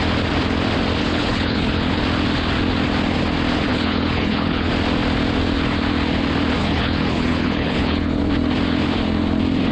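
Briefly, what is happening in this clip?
Dirt bike engine running steadily under throttle at cruising speed, loud and close.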